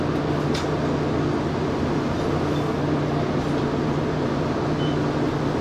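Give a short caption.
Steady mechanical hum, a constant low drone that does not change, with a few faint clicks and knocks on top.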